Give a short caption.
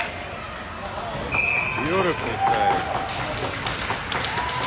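Sounds of a youth ice hockey game in an indoor rink: indistinct shouting from players and spectators, with scattered sharp knocks of pucks and sticks against the ice and boards.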